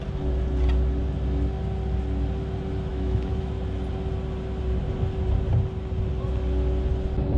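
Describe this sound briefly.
Kubota skid steer's diesel engine running as its bucket dumps fill dirt into a trench.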